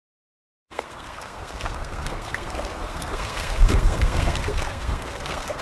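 About a second of silence, then running water from a stream, trickling and babbling with many small splashes, a little louder in the middle.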